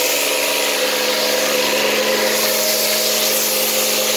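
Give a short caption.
High-pressure washer spraying a car with a loud, steady hiss.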